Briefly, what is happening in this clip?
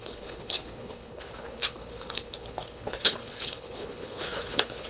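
Close-miked chewing of meat stew and rice eaten by hand.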